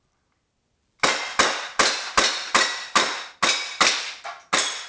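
Rapid string of about nine shots from an airsoft pistol, starting about a second in at roughly two and a half shots a second. Each sharp crack trails off in a short ring.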